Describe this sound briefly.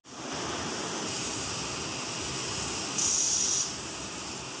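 Steady, loud rushing noise of running woodworking-shop machinery.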